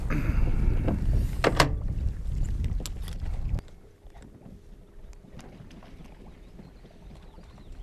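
Boat running fast across choppy water: a heavy low rumble with wind on the microphone and a few sharp slaps of the hull on the chop. About halfway through it cuts to a much quieter scene: light water sounds and a faint steady hum.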